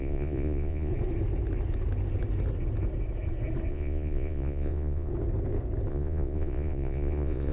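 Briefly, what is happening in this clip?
Mountain bike being ridden, heard from a camera on the bike or rider: steady wind rumble on the microphone and tyre noise, with frequent short rattles and knocks from the bike over rough ground.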